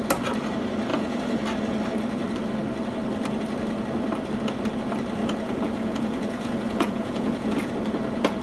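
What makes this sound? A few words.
MIG welder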